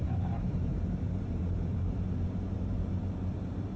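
Toyota car's engine running with a low, steady hum during a test run just after a second-hand automatic gearbox was fitted, the old one having driven only in reverse.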